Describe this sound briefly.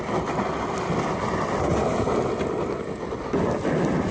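Upgraded Kayo EA110 electric quad sliding in circles on loose dirt: tyres scrabbling and spraying gravel, mixed with wind buffeting the microphone.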